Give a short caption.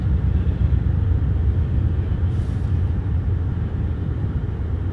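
Norfolk Southern intermodal freight train passing, heard muffled from inside a closed car.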